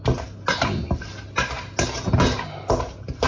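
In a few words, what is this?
utensil on dish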